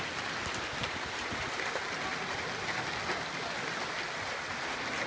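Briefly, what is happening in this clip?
Hail and heavy rain pelting down in a storm: a dense, steady hiss with many small sharp ticks of hailstones striking the ground and parked cars.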